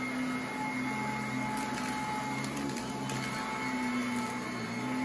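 Sanitaire commercial upright vacuum running steadily over carpet while picking up heavy debris, a motor whine over a low hum that shifts slightly with the push-and-pull strokes. A few faint clicks come about halfway through.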